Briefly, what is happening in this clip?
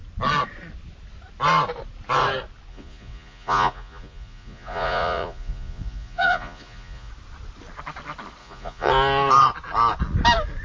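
White Chinese geese honking, several birds calling back and forth in short honks.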